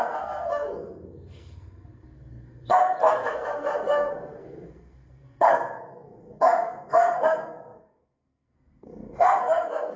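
A small white mother dog barking, about six loud barks spaced irregularly, each trailing off over about a second.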